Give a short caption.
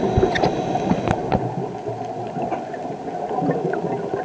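Scuba diver breathing through a regulator underwater: slow repeated breaths, each a gurgling rush of exhaled bubbles together with a short hiss of the regulator, about four breaths.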